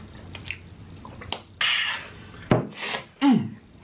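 A man drinking from a glass of water, then a breathy exhale, a sharp knock as the glass is set down about two-thirds of the way in, and two short vocal sounds that fall in pitch.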